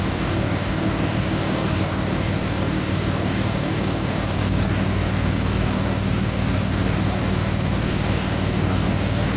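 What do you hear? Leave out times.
Sabinal River floodwater rushing over a low-water road crossing, a steady, even roar with a steady low hum underneath.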